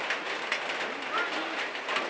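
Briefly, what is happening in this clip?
Steady rain falling and pattering, a dense hiss of fine ticks, with faint voices in the background.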